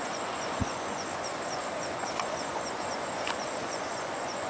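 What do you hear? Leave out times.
Insects chirping steadily in an even, rapid high-pitched pulse of evening bush ambience, with a few sharp clicks and snaps scattered through.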